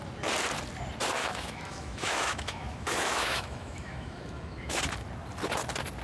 Woodbine St, Queens, NY, USA - Walking on snow at Rosemary's Playground
Walking on a blanket of snow and ice at Rosemary's Playground.